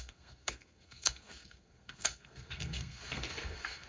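Paper and cardstock being handled and pressed down on a craft table: a few separate light clicks and taps, then a soft rustling in the last second or so.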